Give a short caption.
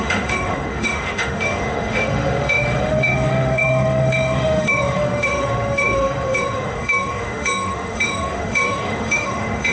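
Diesel locomotives running as they move slowly through a rail yard, with a low engine rumble and a few knocks.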